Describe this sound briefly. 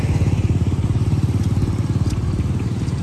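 A steady low rumble.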